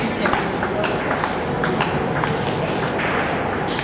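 Table tennis ball bouncing on the table and struck back and forth by the bats during a rally: a string of sharp, hollow clicks.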